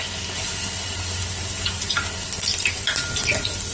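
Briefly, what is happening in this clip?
Hot oil sizzling with a steady hiss in a small steel pan as a luchi deep-fries.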